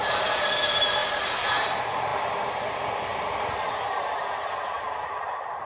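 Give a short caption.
Table saw switched on.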